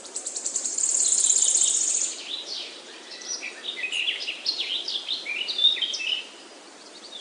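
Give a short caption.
Songbirds singing.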